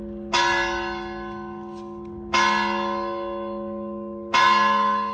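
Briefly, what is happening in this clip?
Tower clock bells: two strokes on a higher bell.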